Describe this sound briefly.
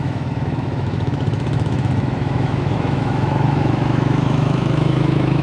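Small motorcycle's engine running under the rider, with road and wind noise.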